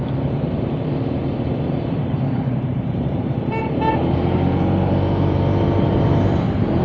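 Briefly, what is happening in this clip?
Honda ADV 160 scooter's single-cylinder engine running on the move, under steady wind and road noise.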